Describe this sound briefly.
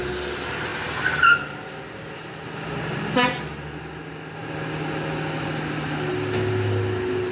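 Heavy truck engines running at low speed.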